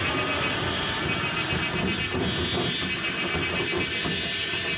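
Three-wheeled cargo motorcycle driving away, its engine running steadily, with a couple of sharp knocks about two and a half seconds in.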